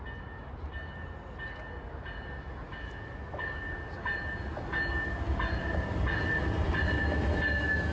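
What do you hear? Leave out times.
A train rolling past with its wheels squealing on the rails in several high, steady tones over a low rumble.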